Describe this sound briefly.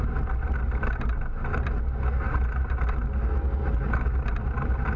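ATV engine running steadily while riding a rough dirt trail, heard from a camera mounted on the quad, with a heavy low rumble and small rises and falls in engine pitch.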